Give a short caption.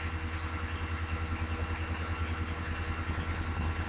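A kitten purring close to the microphone: a steady, low, rapidly pulsing rumble.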